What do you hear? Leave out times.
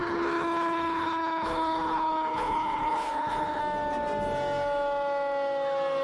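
Fire engine siren winding down: one long, steady note that slowly falls in pitch throughout.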